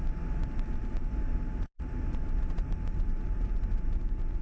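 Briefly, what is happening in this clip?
A convoy of cars driving on fresh asphalt: steady engine and tyre noise with a heavy low rumble.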